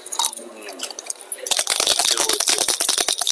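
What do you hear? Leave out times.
Hard backgammon checkers clicking against each other and onto the board as a move is made.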